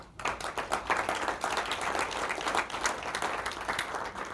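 Audience applauding. The clapping builds within the first half second and dies away near the end.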